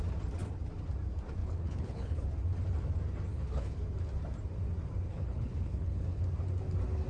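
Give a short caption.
Mercedes-Benz OH 1521 bus under way: a loud, steady, low rumble of engine and road noise.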